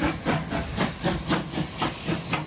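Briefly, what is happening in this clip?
Steam locomotive pulling away from a station.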